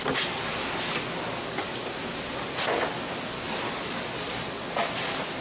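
Steady background hiss with a few sharp, short knocks: two close together near the start, the loudest about three seconds in, and another about five seconds in.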